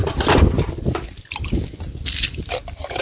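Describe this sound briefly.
Dishes being washed by hand: water splashing and running off a metal tray, with irregular clinks and clatters of metal cups and plates being rinsed and stacked.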